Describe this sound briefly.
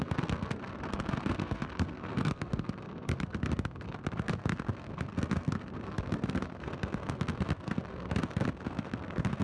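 Aerial fireworks display: a dense barrage of shell bursts, many loud bangs following one another in quick succession with no break.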